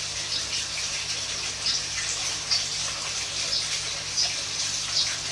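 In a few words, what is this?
background noise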